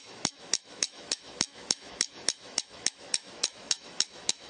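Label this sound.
hammer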